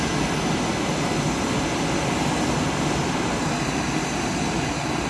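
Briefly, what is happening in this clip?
Aircraft turbine engines running steadily on the ground: an even, loud rush of engine noise with steady whining tones over it.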